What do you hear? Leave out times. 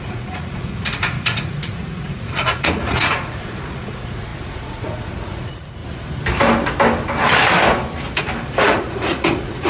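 Irregular clicks, knocks and clatter of a sheet-metal filing cabinet drawer being handled and fitted, with stretches of scraping.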